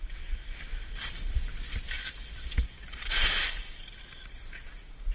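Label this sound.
skis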